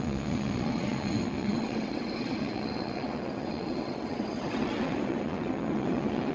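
New York City Subway R62 train approaching through the tunnel into the station, its rumble gradually getting louder, with high-pitched wheel squeal coming and going.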